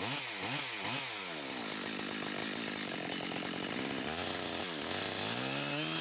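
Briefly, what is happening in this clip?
Husqvarna chainsaw at full throttle cutting into a willow log, its pitch dipping briefly under load a couple of times.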